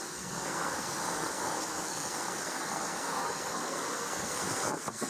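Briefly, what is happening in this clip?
Storm wind and driving rain, heard from inside a Land Rover Defender, with rain beating on the glass and body.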